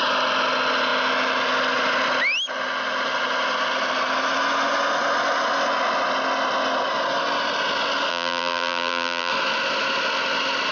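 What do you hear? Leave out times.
Hydraulic pump and drive of an RC Liebherr R970 SME model excavator running with a steady whine. Its pitch rises and falls as the hydraulic boom and log grapple are worked.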